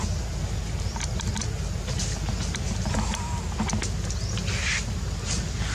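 Outdoor background noise: a steady low rumble with scattered sharp clicks and a few brief high chirps.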